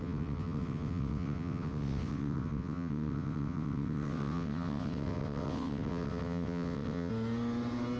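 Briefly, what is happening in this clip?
Snowmobile engine running under changing throttle while carving through snow, its note rising and falling again and again.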